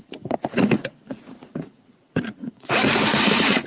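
Hitachi cordless drill/driver spinning a screw out of a car's footwell trim panel in one burst of just under a second, about three seconds in. Before it come a few light clicks of the tool being handled.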